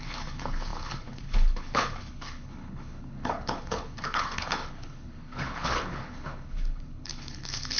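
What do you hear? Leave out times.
Trading card packs being torn open by hand: wrappers tearing and crinkling.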